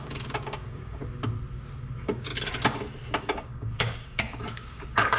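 Socket ratchet clicking in short runs while nuts on the outboard's mounting bolts are tightened, over a steady low hum.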